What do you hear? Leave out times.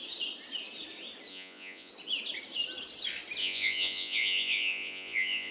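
Birdsong: several birds chirping and warbling.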